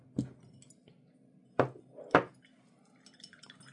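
A watercolour brush clinking three times against hard containers in the paint set-up, the last clink the loudest, followed by a few faint small clicks near the end.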